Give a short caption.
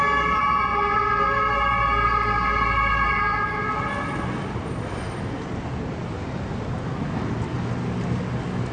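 Two-tone sirens of French Police Nationale vehicles passing in city traffic, an alternating high-low wail.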